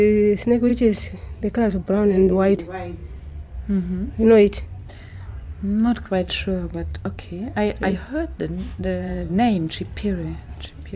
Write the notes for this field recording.
Barbara and Viola talk about the traditional patterns used in the weaving and some of their meanings, like the bream (the fish bone), the water (the Zambezi), the lightning or the hut (tracks 06 and 07). Earlier (track 2), they explained that the patterns were used in the traditional BaTonga beadwork and were then transferred in to weaving designs. The Ilala-grass, which is used in basket-weaving is an indigenous natural resource, while beads would need to be purchased. The entire recording with Barbara is archived at: